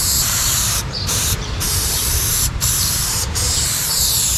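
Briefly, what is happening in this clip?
Aerosol spray paint can hissing in long spells as lines are sprayed onto a wall, broken by several short pauses each time the nozzle is let go.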